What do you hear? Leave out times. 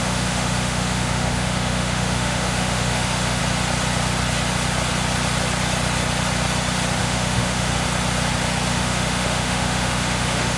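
Bandsaw sawmill's engine running steadily.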